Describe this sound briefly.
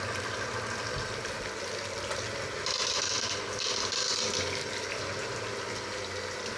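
Electric hand mixer running steadily with its beaters in a steel pot of liquid mixture, the motor giving an even whine, broken by several short bursts of loud rattling as the beaters knock against the pot.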